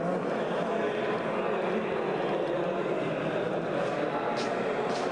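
Indistinct chatter of several people talking at once in a large hall, with a few short clicks near the end.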